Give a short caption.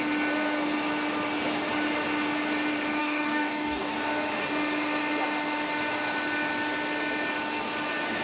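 A NICECNC marble CNC router's spindle runs steadily, its small engraving bit grinding a relief into a marble slab under a water-coolant spray. It is a loud, continuous whine at several pitches over a rough hiss.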